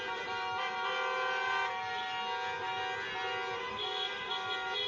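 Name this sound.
car horn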